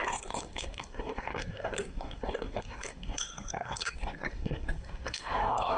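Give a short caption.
Close-miked eating: a person biting and chewing food, with crunchy clicks throughout.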